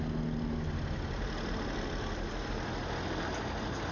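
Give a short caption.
Heavy diesel engines of fire trucks idling, a steady low rumble under a constant hiss.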